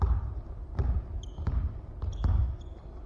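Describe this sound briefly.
Basketball dribbled on a hardwood gym floor.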